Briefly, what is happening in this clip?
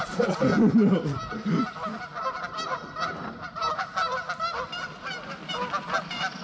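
A flock of geese honking, many short calls overlapping and repeating all through.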